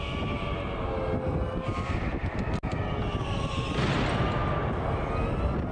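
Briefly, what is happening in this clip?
Electric go-kart's motor whine rising and falling in pitch as the kart speeds up and slows for the corners, over a steady low rumble. Several brief, higher squeals cut in along the way.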